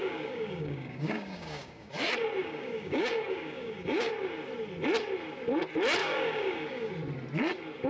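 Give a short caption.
Ferrari 812's 6.5-litre naturally aspirated V12 through a Novitec exhaust, revved hard again and again while standing still.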